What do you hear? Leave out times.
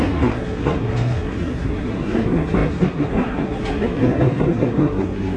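Hybrid diesel railcar running along the line, heard from inside the passenger cabin: a steady rumble of wheels and running gear with irregular clickety-clack clicks as the wheels pass over rail joints.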